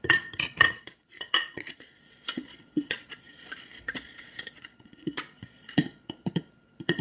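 Metal measuring cup scooping vital wheat gluten flour, with a run of irregular clinks and taps of metal against its container.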